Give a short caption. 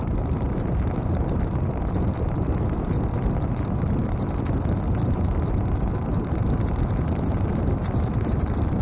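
Motorcycle riding at highway speed.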